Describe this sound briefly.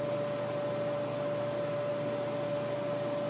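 Steady hiss with a constant high hum, the noise of a running fan or appliance.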